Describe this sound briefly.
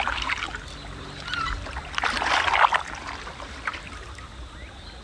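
Canoe paddle strokes: the blade dipping and pulling through river water with splashing and dripping.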